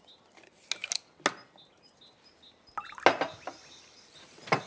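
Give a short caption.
Several sharp plastic clicks and taps from a small tablet tube being opened and handled.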